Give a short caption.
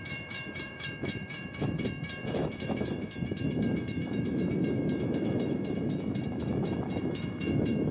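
Pere Marquette 1225, a Lima-built 2-8-4 Berkshire steam locomotive, and its train rumbling past, with a bell ringing rapidly and steadily.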